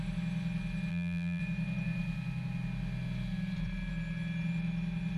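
Parker 750 Baltic RIB's engine running steadily at cruising speed: a loud, even drone with a faint high whine above it.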